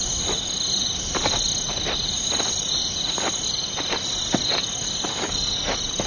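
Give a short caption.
Night insects, crickets among them, chirring steadily in high-pitched bands, with faint scattered ticks.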